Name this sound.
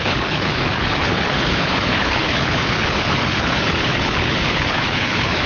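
firecrackers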